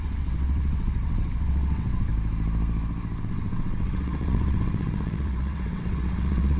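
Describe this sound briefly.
Fishing boat's engine running steadily under way, with the wash of its wake.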